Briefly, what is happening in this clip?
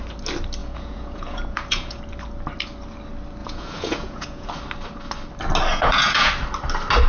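A person chewing and eating fish stew, with small clicks of a metal spoon.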